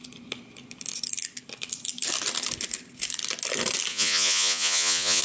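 Thin plastic wrapping being peeled and torn off an LOL Surprise ball: a few light clicks and rustles at first, then steady crinkling and tearing from about two seconds in, with a brief pause in the middle.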